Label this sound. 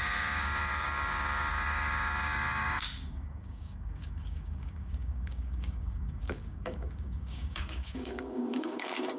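hair clipper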